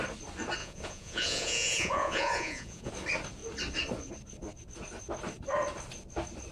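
Pigs calling in short, irregular squeals and grunts, the loudest about one and a half seconds in.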